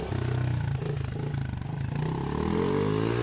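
Small dirt bike engine revving as the bike pulls away, with a makeshift tube pushed over its exhaust tip. The pitch climbs over the last couple of seconds and drops once at a gear change.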